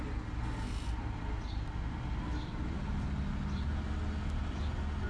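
A truck's engine running close by, a steady low rumble, with a brief hiss about half a second in.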